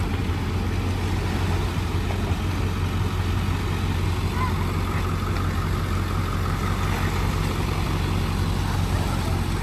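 Pickup truck engine idling steadily with a low, even hum.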